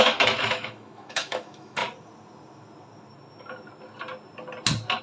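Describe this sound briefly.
Metal kitchenware clattering: an iron tawa (flat griddle) being handled and set down on a gas stove's burner grate, with tongs knocking against it. It comes as a string of knocks and short scrapes.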